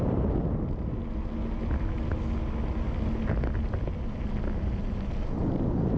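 Loud wind buffeting the camera microphone while a mountain bike rolls downhill on a concrete road, with tyre rumble underneath. A faint steady hum sits under it from about one and a half to five and a half seconds in.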